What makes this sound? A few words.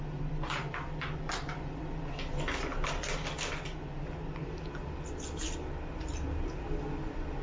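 plastic sachet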